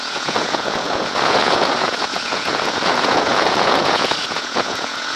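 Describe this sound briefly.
KTM dirt bike engine running while riding over a rough dirt track, heard from a goggle-mounted camera, with rattling and wind noise.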